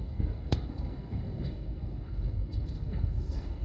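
GAZelle van driving in traffic, its engine and tyre noise heard from inside the cab as a steady low rumble. A single sharp click about half a second in.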